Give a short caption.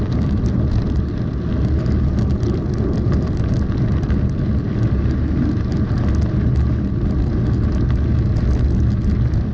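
Mountain bike rolling along a gravel road: a steady low rumble from tyres on gravel and wind on the microphone.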